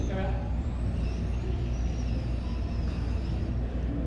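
Electric 1/10-scale RC touring cars running laps on an indoor track: high-pitched motor whines rising and falling as they speed up and slow down, over a steady low hum.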